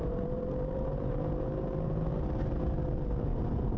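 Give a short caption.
BMW M4's twin-turbo straight-six engine under load on track, heard from inside the cabin. The revs rise and fall through the corners.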